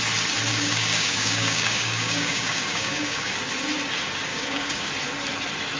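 Soaked raw rice sizzling in hot oil in a frying pan with chopped onion and garlic: a steady hiss that eases slightly.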